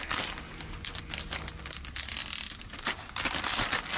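Plastic packaging crinkling and rustling as it is handled, in irregular bursts that grow busier in the second half.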